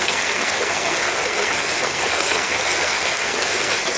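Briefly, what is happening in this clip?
Running water: a steady, unbroken rush, as of a stream.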